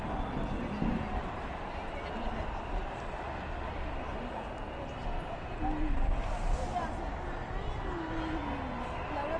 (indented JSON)
{
  "title": "Cl., Bogotá, Colombia - Manifestación social Contra Enrique Peñalosa",
  "date": "2019-09-27 14:28:00",
  "description": "En Bogotá la ciudad se moviliza en contra del gobierno de Enrique Peñalosa, la situación de crisis de las universidades públicas, la deficiencia del sistema de transporte.\nZoom H6, Mic XY - 120 Grados",
  "latitude": "4.62",
  "longitude": "-74.07",
  "altitude": "2602",
  "timezone": "America/Bogota"
}